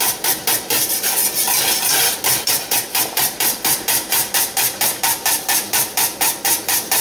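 Wire whisk beating against the inside of a steel saucepan, about five quick strokes a second, as cornmeal is whisked into boiling water for polenta.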